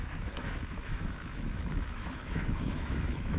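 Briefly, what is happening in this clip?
A mountain bike ridden along dirt singletrack, heard from the handlebars: a low rumble of tyres and frame with scattered clicks and knocks.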